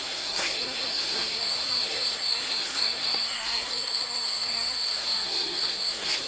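Insects such as crickets chirring in a continuous chorus, a steady high-pitched trill with a slight pulsing.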